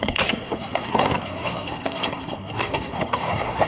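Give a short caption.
Long cardboard box being torn open by hand: irregular scraping, rubbing and tearing of cardboard and packing tape.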